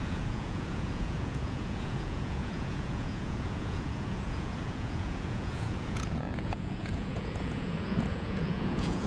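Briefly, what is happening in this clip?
Steady rush of river water.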